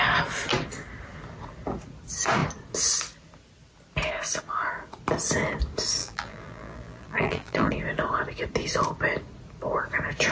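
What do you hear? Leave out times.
A young woman whispering in short breathy phrases.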